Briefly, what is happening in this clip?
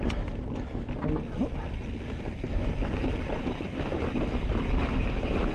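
Santa Cruz Tallboy mountain bike ridden over rocky trail: a steady rumble of tyres on rock and wind on the microphone, with scattered knocks and clatters from the bike over rough ground.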